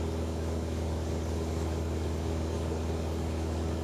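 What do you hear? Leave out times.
Steady drone of a small plane's engine and propeller heard inside the cabin in cruising flight: a low hum with a few steady tones over a constant rushing noise.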